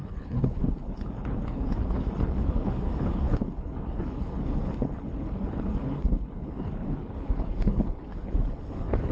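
Wind buffeting a bicycle-mounted action camera's microphone at about 25 mph, over tyre and road noise, with a few sharp clicks and knocks from the bike on the road surface.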